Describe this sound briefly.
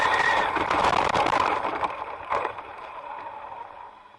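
FPV quadcopter's motors and propellers running loudly, their whine rising and falling in pitch with the throttle.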